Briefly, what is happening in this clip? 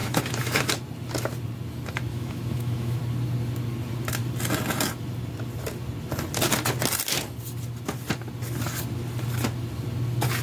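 Paper handling: an envelope and gift-wrapping paper rustling, crinkling and scraping under the hands as the envelope is worked loose, with many small clicks and crackles. A steady low hum runs underneath.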